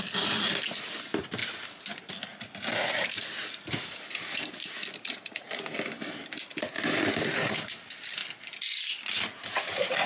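Utility knife slicing through the packing tape on a cardboard box, then the tape tearing and the cardboard flaps being pulled open. It comes in several scratchy bursts with clicks and rustles between them.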